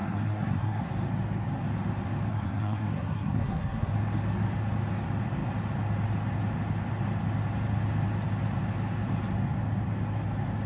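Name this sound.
diesel truck engine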